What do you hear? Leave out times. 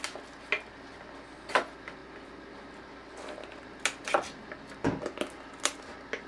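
Small knife cutting and prying dried honeysuckle vine out of the spiral groove it has grown into in a wooden walking stick.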